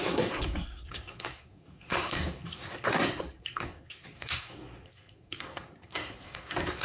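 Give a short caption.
Close-mic eating sounds of a snow crab and shrimp boil: chewing and picking through the seafood by hand, heard as irregular wet, crackly clicks.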